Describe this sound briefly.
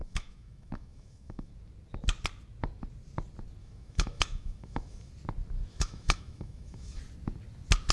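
Sharp clicks or knocks at an uneven pace.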